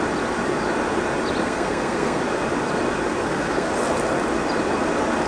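Propane burner running steadily under a large stainless pot of boiling water, a constant rushing noise that does not change, with a few faint ticks.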